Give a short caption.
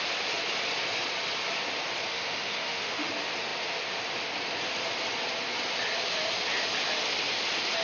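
O gauge model freight trains running on a three-rail metal track layout: a steady, even rushing rumble of wheels on the rails and locomotive motors, with no distinct events.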